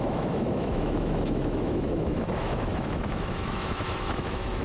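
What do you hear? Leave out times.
Outboard-powered boat running at speed.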